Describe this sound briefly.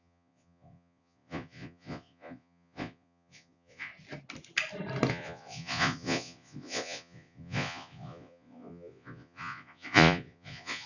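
Hockey card box and pack being opened by hand: taps and clicks of the cardboard box.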